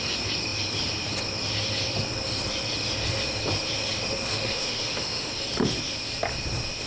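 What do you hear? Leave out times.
Night-time chorus of crickets trilling steadily.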